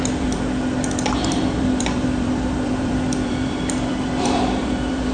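About a dozen light, irregularly spaced clicks over a steady low hum, heard while a diagram is being drawn.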